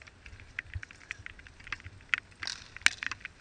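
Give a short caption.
A scattering of sharp clicks and knocks at irregular intervals.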